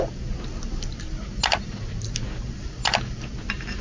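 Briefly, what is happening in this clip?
Metal spoon clinking against an aluminium pot and a ceramic bowl while thick soup is served. There are three separate clinks.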